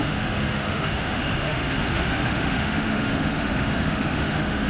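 Engine of a trackless tourist road train running steadily as the train rolls slowly along on pavement.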